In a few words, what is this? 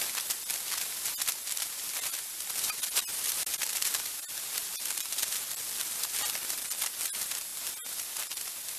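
rain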